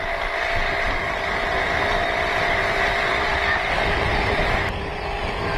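Small outboard motor on an inflatable dinghy running steadily under way, with rushing water and wind. About five seconds in the sound changes abruptly and the highest hiss drops away.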